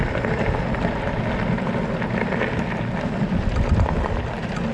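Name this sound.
wind noise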